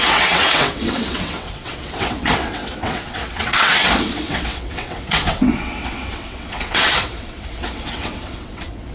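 A sheet of paper being handled and folded, rustling and crinkling in three main short bursts with a few smaller crackles between them.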